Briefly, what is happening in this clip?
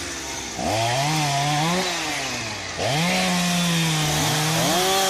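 Two-stroke petrol chainsaw cutting through a thick tree limb, its engine speed rising and sagging as the chain bogs in the wood.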